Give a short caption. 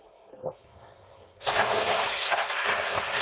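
Bus collision: loud crashing and scraping as a school bus, struck by a city transit bus, tips onto its side and skids across the pavement.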